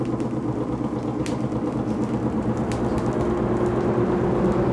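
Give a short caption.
Homemade walking-beam Stirling hot-air engine running at a steady speed, its crank and linkage giving a rapid, even mechanical rhythm.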